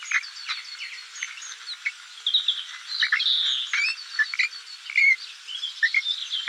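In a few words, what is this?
birds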